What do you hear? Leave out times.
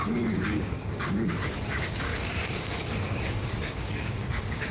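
Shiba Inu dogs panting in quick, short breaths while playing.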